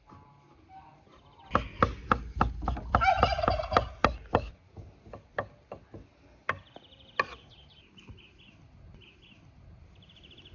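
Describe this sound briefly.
A kitchen knife chopping cooked meat on a wooden cutting board, in two quick runs of rapid chops separated by scattered single knocks.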